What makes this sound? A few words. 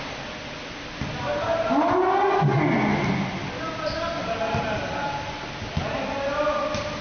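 volleyball game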